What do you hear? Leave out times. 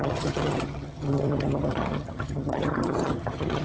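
Steady low machinery hum aboard a wooden fishing boat.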